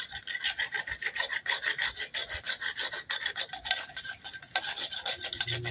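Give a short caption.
Friction fire roll.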